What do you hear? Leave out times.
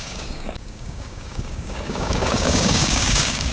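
Mountain bike tyres sliding and skidding through loose dirt in trail corners, with wind rumble on the camera microphone.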